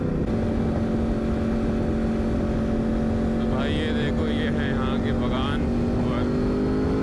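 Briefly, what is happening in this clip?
Sport motorcycle engine under way at a steady cruise.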